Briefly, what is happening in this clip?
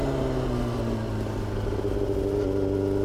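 Sport motorcycle engine heard from the rider's seat, pulling away and accelerating in several rising sweeps with drops in pitch between them as it shifts up.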